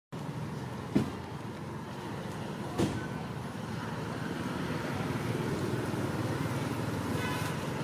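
Steady outdoor background rumble like distant road traffic. Two sharp knocks come about one and three seconds in, and a brief high-pitched call sounds near the end.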